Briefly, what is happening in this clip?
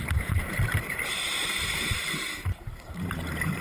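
Underwater sound picked up through a GoPro's housing on a dive over a reef.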